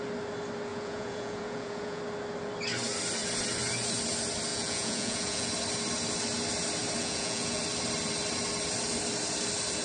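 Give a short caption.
WoodMizer LX250 band sawmill with an electric motor running with a steady hum.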